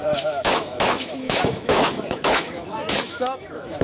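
Semi-automatic rifle fired in a quick string of about six loud shots, roughly half a second apart, with fainter cracks in between.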